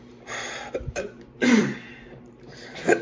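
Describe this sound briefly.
A man's pained breaths and strained vocal noises.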